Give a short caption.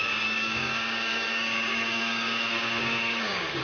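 Small electric food processor grinding crayfish, its motor running at a steady high whine.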